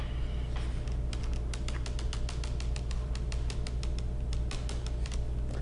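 A pen fidgeted in the fingers over a notebook: a quick, irregular run of light clicks, about five a second, starting about one and a half seconds in and stopping near the end, over a low steady room hum.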